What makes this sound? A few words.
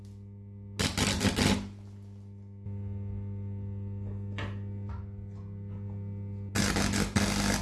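welder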